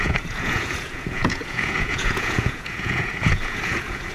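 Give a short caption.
Kayak paddle strokes through calm river water.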